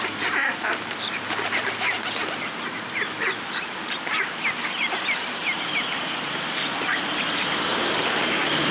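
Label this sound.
duck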